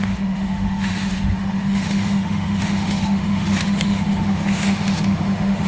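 Chevrolet Silverado extended-cab 4x4 pickup's engine idling with a steady low hum. Footsteps on pavement tap about twice a second over it.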